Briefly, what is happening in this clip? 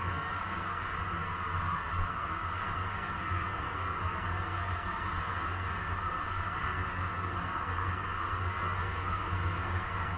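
Snowmobile engine running steadily at speed through deep powder, heard from on board the sled. Its drone holds constant.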